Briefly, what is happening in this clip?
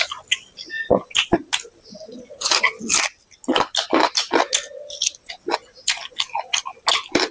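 Close-up, wet chewing and lip-smacking as a man eats fried rice and chicken leg curry with his fingers: many short moist clicks and smacks.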